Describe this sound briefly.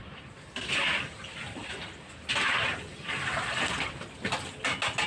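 Krupuk crackers frying in hot oil in a wok, sizzling in several short bursts as they go into the oil.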